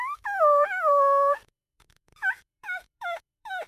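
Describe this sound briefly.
A person imitating a puppy with their voice: a long whimpering whine.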